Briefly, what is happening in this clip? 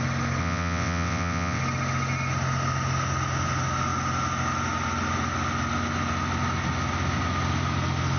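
Diesel engines of heavily loaded trucks, a Mitsubishi Fuso leading, labouring up a steep grade in low gear with a loud, steady drone.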